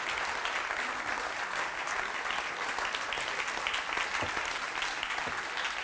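Audience applauding steadily, a dense patter of many hands clapping that thins out near the end.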